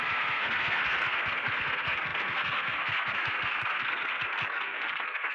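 Studio audience applauding, heard on an old 1940s radio broadcast recording; it dies down near the end.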